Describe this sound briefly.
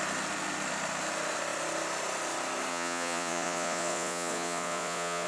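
Engine of a crane-mounted vacuum lifter running steadily, driving its vacuum pump.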